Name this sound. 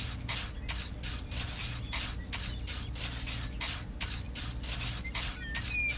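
trowel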